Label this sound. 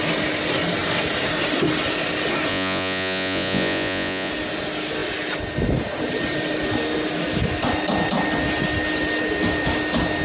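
exhaust fan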